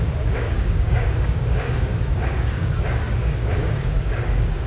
Scarborough District, UK - Motorcycle Road Racing 2016 ... Gold Cup ...
Lightweight up to 400 cc practice ... Mere Hairpin ... Oliver's Mount ... Scarborough ... open lavalier mics clipped to baseball cap ...